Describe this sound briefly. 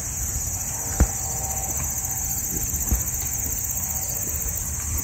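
Steady high-pitched chirring of crickets or other field insects, over a low rumble with scattered light knocks.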